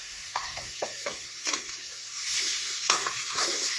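A metal spoon scraping and clinking against an aluminium kadai while stirring shallots and ginger-garlic paste frying in oil. A few separate scrapes come first, then the sizzle grows louder about halfway through.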